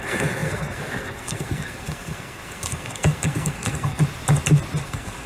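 Typing on a computer keyboard: a quick run of faint key clicks in the second half.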